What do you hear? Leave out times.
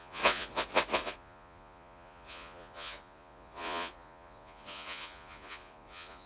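A Firebox Gen 2 folding steel camp stove being unfolded and set up.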